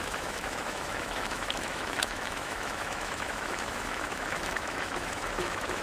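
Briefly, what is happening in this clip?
Tomato sauce sizzling and bubbling in a wide steel pan over a gas burner, stirred with a wooden spatula.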